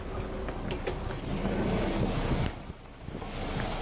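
Vehicle engine running with street noise, louder in the middle and dipping briefly about three seconds in.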